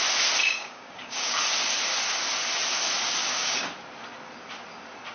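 Loud hissing spray in abrupt bursts: one burst cuts off under a second in, and another starts about a second later and runs for about two and a half seconds.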